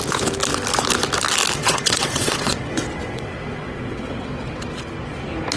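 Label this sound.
foil wrapper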